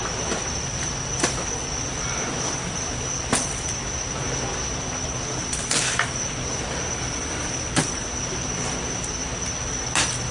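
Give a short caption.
A cricket trilling steadily at one high pitch, faint, with a few scattered sharp clicks.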